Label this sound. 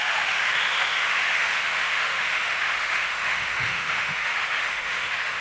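applause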